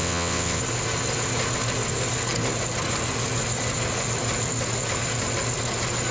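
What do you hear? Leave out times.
Small horizontal metal-cutting bandsaw running steadily, its blade sawing through a short piece of round metal stock clamped in the vise. There is a steady high whine over the motor's low hum.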